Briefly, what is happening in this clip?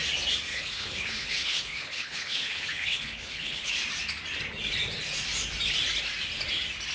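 A flock of budgerigars chattering and warbling continuously, many birds calling over one another.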